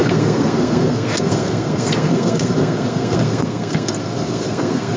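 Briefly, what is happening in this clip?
An automatic car wash heard from inside the car: a steady low rushing rumble of water and soap being sprayed and worked over the body, with scattered knocks and taps.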